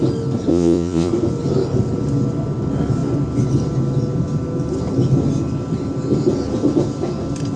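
Lastochka (Siemens Desiro RUS) electric train heard from inside the carriage while running at speed. A continuous rumble of the wheels on the track carries a steady high whine and a few scattered knocks.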